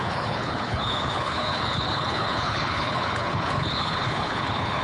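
Busy indoor volleyball-tournament din: a steady murmur of many voices across the hall with scattered thuds of volleyballs being hit and bouncing on the courts.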